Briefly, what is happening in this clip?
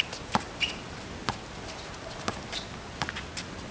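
A basketball being dribbled on a concrete court, with irregular sharp bounces and scuffing footsteps. Some short high squeaks or chirps are mixed in.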